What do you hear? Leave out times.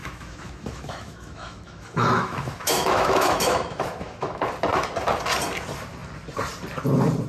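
American bully puppies play-fighting, growling and whimpering in short bursts with quiet gaps between.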